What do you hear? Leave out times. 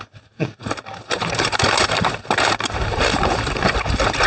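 Clacks and knocks of SCA armoured combat.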